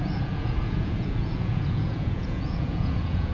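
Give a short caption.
Distant Airbus A320-200 airliner's jet engines running at low taxi power as it turns on the runway: a steady low rumble.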